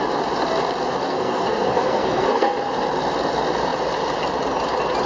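Northwest Model 6 cable shovel working, its diesel engine and mechanical gear and clutch train running steadily under load as the machine swings and lowers its dipper.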